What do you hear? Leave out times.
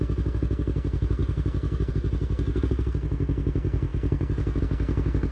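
Motorcycle engine idling steadily, with an even, rapid pulse.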